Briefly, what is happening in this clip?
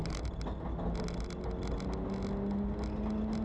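BMW E90 325i race car's straight-six engine heard from inside the cabin, pulling hard through the gears: its pitch climbs, drops back at each upshift, and climbs again.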